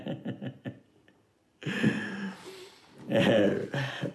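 A man laughing: a quick run of short rhythmic 'ha-ha' bursts, a pause of about a second, then more breathy laughter.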